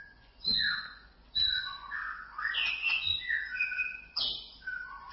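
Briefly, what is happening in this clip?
White-rumped shama singing: a varied run of phrases with short pauses between them, made of clear held whistles and quick rising and falling notes.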